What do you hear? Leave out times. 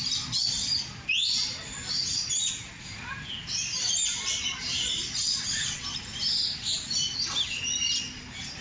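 A chorus of many birds chirping and calling at once, short overlapping tweets and whistles, some sliding up or down in pitch.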